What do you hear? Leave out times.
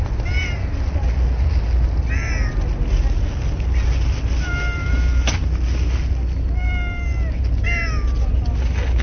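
Stray cats meowing for food, short calls one after another throughout.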